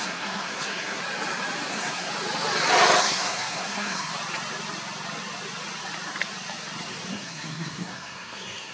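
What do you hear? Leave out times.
Motor vehicles passing by.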